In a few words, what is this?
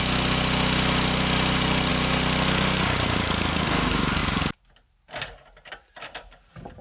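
sawmill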